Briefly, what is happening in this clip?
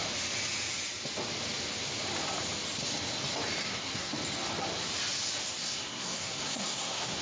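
Automatic cartoning machine running: a steady mechanical hiss with irregular clicks and knocks from its moving parts.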